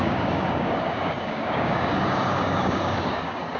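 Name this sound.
crossing bell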